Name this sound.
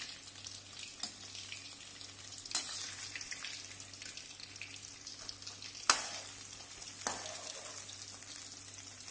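deep frying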